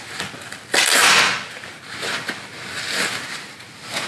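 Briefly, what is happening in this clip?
Glove fabric rustling as a Reusch ski glove is pulled on over a thin touchscreen inner glove.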